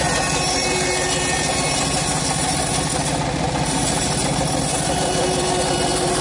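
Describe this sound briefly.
Homemade bandsaw mill running steadily as its band blade rips a wooden board lengthwise. The machine noise swells briefly a few times as the board is worked through the cut.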